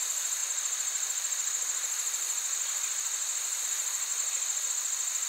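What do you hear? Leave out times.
Steady chorus of insects, a continuous high-pitched trilling drone that does not change.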